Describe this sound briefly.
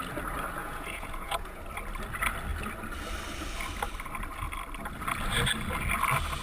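Underwater sound of scuba breathing.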